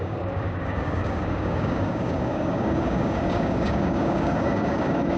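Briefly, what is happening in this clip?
Articulated SL95 tram running past on street track: wheels rumbling on the rails with a steady high tone and a lower tone that falls in pitch. The sound swells as it comes close.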